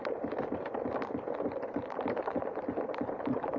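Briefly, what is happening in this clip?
Rain pattering steadily close to the microphone: a dense, even stream of small drop impacts.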